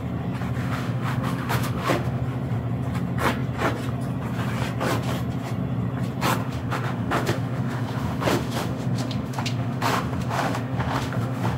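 Compression bandage rustling and scratching in irregular short strokes as it is wound around a dog's splinted leg, over a steady low hum.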